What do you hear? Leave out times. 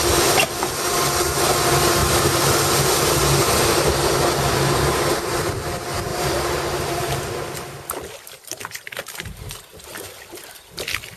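Boat's outboard motor running steadily under way, with wind and water hiss.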